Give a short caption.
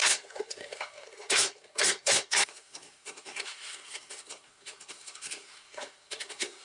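Pneumatic upholstery staple gun firing staples through leather into a chair frame.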